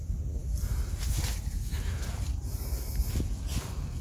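Leaves and branches of jujube trees swishing and rustling in several passes as someone moves through them, over a steady low rumble on the microphone.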